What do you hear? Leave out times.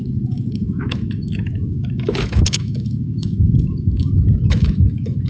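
Finches and a house sparrow pecking at and husking black sunflower seeds on a feeding board right beside the microphone: irregular clicks and crunches.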